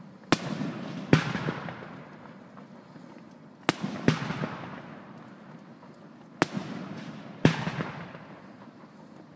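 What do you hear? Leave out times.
Aerial firework shells bursting one after another.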